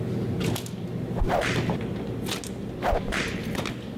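A string of about eight sharp slaps, one after another at an uneven pace, a few with a low thud underneath.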